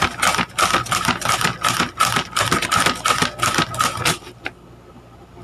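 A fanned-out bundle of paper banknotes waved quickly as a hand fan, flapping about four or five times a second, then stopping about four seconds in.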